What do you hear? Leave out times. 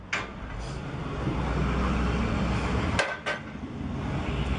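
Scattered knocks and clanks, about seven in all, from the metal scaffolding as it is gripped and climbed, over a low steady rumble.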